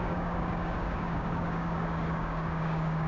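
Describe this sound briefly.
Turbocharged 2.0-litre four-cylinder with an aftermarket 4-inch downpipe and stock muffler, echoing inside a road tunnel.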